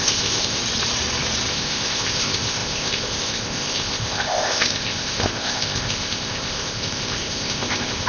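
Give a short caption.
Bacon frying in a pot.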